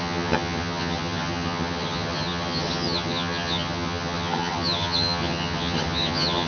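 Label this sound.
songbird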